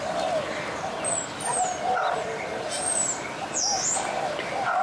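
Several birds calling from backyard aviaries: short, high thin whistles and chirps that slide in pitch, over a lower wavering call, with two brief louder calls about two and five seconds in.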